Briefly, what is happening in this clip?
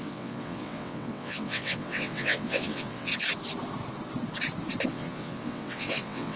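Marker pen writing on paper: short, faint scratching strokes at irregular intervals as symbols of an equation are written out.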